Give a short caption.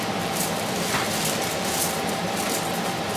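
Dry broomcorn straws rustling and crackling lightly in the hands as sections of the broom are lifted and bound with twine, a few faint ticks at uneven intervals. Underneath runs a steady room hum with a faint constant whine.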